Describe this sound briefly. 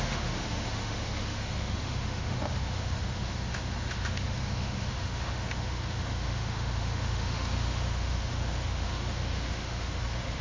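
Chevrolet Equinox SUV's engine running at low speed as the car manoeuvres and pulls away slowly, a steady low hum.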